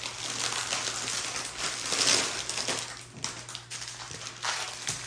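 Plastic bags crinkling and rustling as hands handle a bundle of bagged diamond-painting drills. Loudest about one and a half seconds in, then quieter, with separate short crackles.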